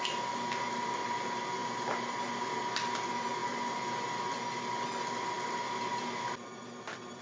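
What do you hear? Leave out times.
An electric kitchen appliance motor running steadily.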